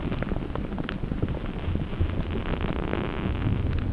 Vaikutėnai, Lithuania, melting snow
Vaikutenai mound. Little islands of last snow melting on the sun. Contact microphones buried under the snow...